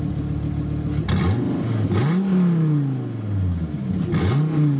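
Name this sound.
car engine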